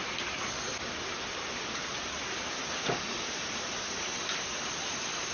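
Steady background hiss with a few light clicks and one soft knock about three seconds in, as copper coils are worked by hand into the slots of a generator stator.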